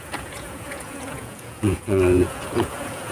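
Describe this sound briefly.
Flies buzzing around food over the steady hiss of a noisy recording.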